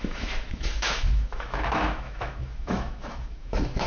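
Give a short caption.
Cards and pieces being packed back into a cardboard board-game box.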